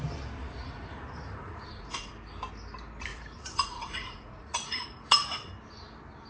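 Metal spoon scraping thick yogurt out of a ceramic bowl into a glass mixing bowl, clinking against the bowls. Sharp clinks start about two seconds in, the loudest near the middle.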